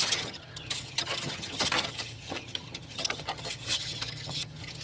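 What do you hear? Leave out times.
Chickens on a farm.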